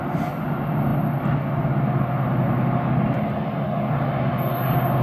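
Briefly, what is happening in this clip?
Diesel locomotives of an approaching Union Pacific stack train, heard before they come into view as a steady low engine rumble.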